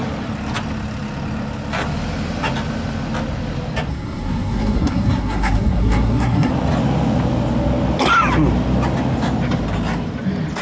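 JCB 3DX backhoe loader's diesel engine running steadily, with scattered light clanks and one short, loud screech about eight seconds in.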